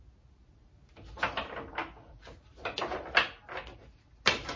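A deck of tarot cards being shuffled by hand: a run of papery rustling strokes starting about a second in, with a sharper slap of the cards near the end.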